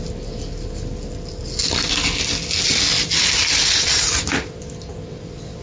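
Skin being ripped off a sole by hand while a knife pins the fish to a wooden board: a rough tearing sound from about one and a half seconds in, ending sharply about four and a half seconds in.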